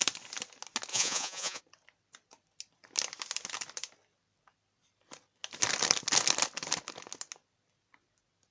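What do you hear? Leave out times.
A shiny foil snack bag crinkling as it is handled and turned over.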